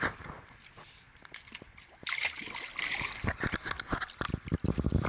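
Pool water splashing and sloshing close to an action camera sealed in its waterproof housing, with knocks from the housing being handled. The splashing starts suddenly about two seconds in and grows heavier toward the end.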